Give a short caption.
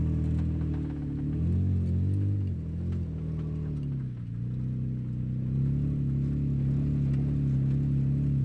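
Toyota Tacoma's engine working under load as the truck crawls up a sandy hill climb.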